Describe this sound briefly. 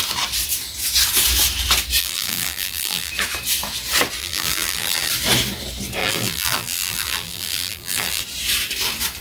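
A sheet of origami paper being folded and creased by hand on a tabletop: soft, irregular rustling and rubbing with sharp paper crackles.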